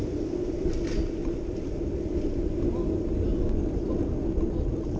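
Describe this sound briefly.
Steady, muffled rumble of wind and movement noise on a moving camera's microphone, with a few faint clicks.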